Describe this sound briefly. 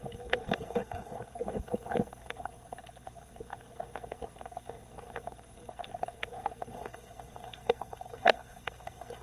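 Muffled underwater sound picked up by a camera in a waterproof housing: a dull, steady rush of water with many irregular clicks and crackles scattered through it.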